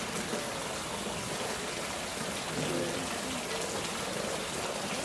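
Steady rush of running water, with faint voices of onlookers in the background.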